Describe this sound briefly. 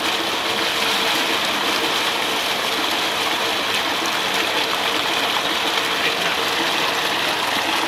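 Tubewell water gushing steadily from a pipe into a cement tank, a constant splashing rush.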